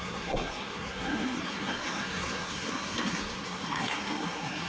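Brother DCP-B7640DWB monochrome laser printer running while it prints a page, a steady mechanical hum. A sharp clunk comes about half a second in, and a few lighter clicks come near four seconds.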